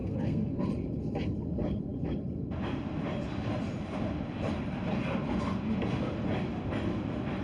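Freight train cars rolling past below at speed, with a steady rumble and repeated clicking of wheels over rail joints.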